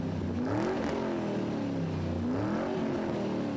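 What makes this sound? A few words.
car engine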